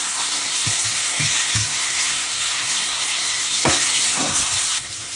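Grated sweet potato sizzling as it shallow-fries in ghee in a kadhai, stirred with a spatula that scrapes and knocks against the pan, with a sharp tap about three and a half seconds in. The sizzle drops quieter about four and a half seconds in.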